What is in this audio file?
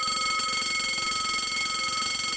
Train passing level crossing
Passage d'un TGV Inoui avec bruit des barrières automatiques. Amusez-vous à compter avec vos oreilles le nombre de wagons (ou voitures) de ce TGV.
Les commentaires sont aussi les bienvenus :-)
Passage of a TGV Inoui (high speed french train) with the noise of automatic barriers. Have fun counting with your ears the number of wagons on this TGV.
Want to support this sound project?
Many many thanks